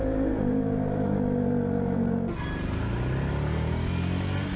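Motorcycle engine running steadily, heard from the rider's onboard camera. About halfway through, the sound changes to another motorcycle whose engine note rises as it accelerates.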